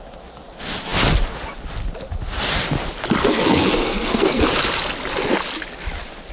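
A hooked pike thrashing at the surface of a small river: loud splashes about a second in and again near three seconds, then several seconds of water churning as the fish fights on the line.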